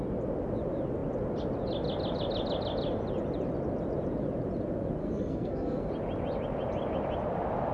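Outdoor ambience: a steady low rush with a small bird singing two short trills of quickly repeated high notes, one about one and a half seconds in and one near the end, plus a few scattered chirps.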